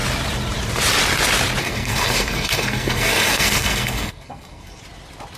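Mango leaves and branches rustling as hands pull through the tree to pick green mangoes, with a few sharp clicks of stems and twigs. The rustling stops abruptly about four seconds in, leaving a quiet stretch with one more faint click.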